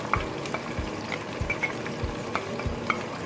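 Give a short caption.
Hot oil sizzling and crackling with scattered small pops as browned onions, tomatoes and freshly added ginger-garlic-green chilli paste fry in a pot.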